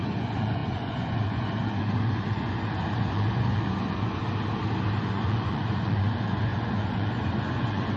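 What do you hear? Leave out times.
A Deutz-Fahr 100 hp tractor's diesel engine running steadily under load as it pulls a Maschio Extreme 266 HTI round baler, with the baler's pickup and rollers working along with it.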